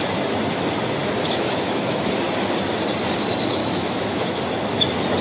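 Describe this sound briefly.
Outdoor ambience: a steady distant rumble, with small birds chirping on and off and a few sharp clicks.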